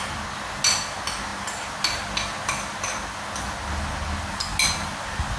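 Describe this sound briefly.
Metal spoon scraping and clinking against a ceramic bowl as thick sauce is scraped out into a pan: light, scattered ticks throughout.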